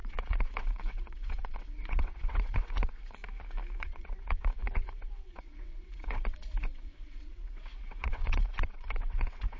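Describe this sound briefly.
Downhill mountain bike clattering and rattling over rocks and roots at speed, with frequent sharp knocks from impacts. A heavy low rumble of wind and trail buzz runs on the bike-mounted camera's microphone throughout.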